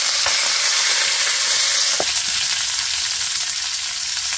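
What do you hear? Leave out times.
Small whole fish sizzling steadily as they fry in oil in a pan over a wood fire, with a few light clicks of chopsticks against the pan.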